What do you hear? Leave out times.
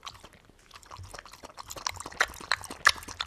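Welsh corgi eating rice-cake and dumpling soup from a ceramic bowl close to the microphone: wet chewing, smacking and lapping, with a few low thumps against the bowl.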